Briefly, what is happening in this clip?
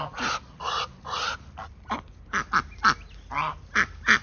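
Domestic white geese calling.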